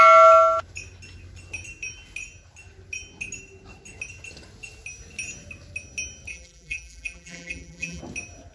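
Small metal bell tinkling in short, high pips, about three a second, after a loud sustained tone that cuts off about a second in.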